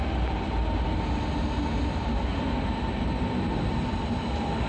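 ODEG Stadler KISS double-deck electric multiple unit pulling slowly into the platform: a steady low rumble of wheels and running gear with a faint steady whine.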